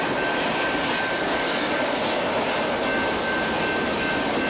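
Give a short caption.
Double-stack container freight train rolling past close by: a loud, steady rumble of steel wheels on rail, broken by many irregular clicks and clanks. A thin, steady high-pitched tone rides above it.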